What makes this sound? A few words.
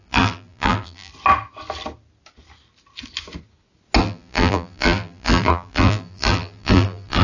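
adze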